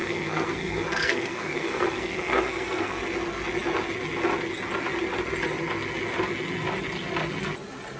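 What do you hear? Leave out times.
H0e-scale C50 model diesel locomotive running past: a steady whir of its small motor and gearing with many quick clicks of the wheels on the track.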